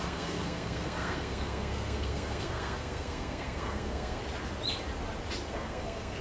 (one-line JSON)
{"title": "觀音洞, Lüdao Township - Outside the temple", "date": "2014-10-31 11:48:00", "description": "Footsteps, Outside the temple, Birds singing\nZoom H2n MS +XY", "latitude": "22.67", "longitude": "121.51", "altitude": "49", "timezone": "Asia/Taipei"}